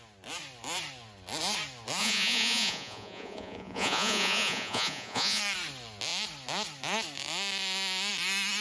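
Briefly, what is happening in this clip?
The two-stroke gas engine of a Taylor RC 71 Supreme large-scale RC buggy, fitted with an expansion-chamber exhaust, revving in many short bursts of throttle as it is driven. The pitch climbs and drops with each burst.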